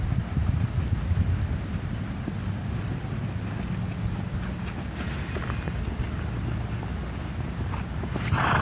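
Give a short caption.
A horse loping on hard, dry arena dirt.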